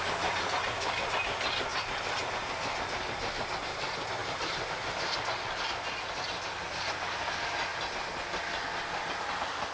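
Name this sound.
steam train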